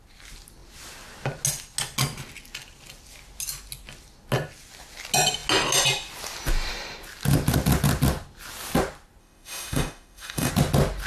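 Metal knife and fork scraping and clinking on a ceramic plate while cutting a baked baguette, in a string of short, sharp knocks, then the cutlery set down on the plate.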